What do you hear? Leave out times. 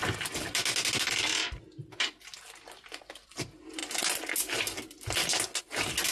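Thick bead-filled slime squished and stretched by hand, giving off dense runs of sharp popping and crackling clicks as air pockets burst.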